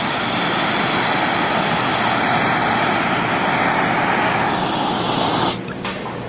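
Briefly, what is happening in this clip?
Gas torch flame burning with a steady hiss as it heats raw steel to bring up blue and brown temper colours.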